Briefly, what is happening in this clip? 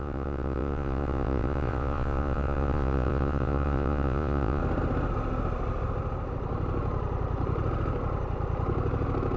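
Honda Rebel 1100's parallel-twin engine running steadily, with its firing pulses as a fast, even throb.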